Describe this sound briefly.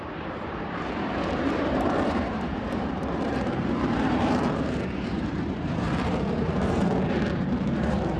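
Very loud jet noise from an F-35C Lightning II's single F135 turbofan engine with the fighter in flight.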